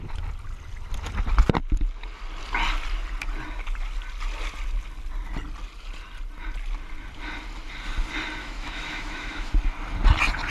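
Choppy water lapping and splashing around a helmet camera held at the surface, over a steady low wind rumble on the microphone; heavier splashing near the end.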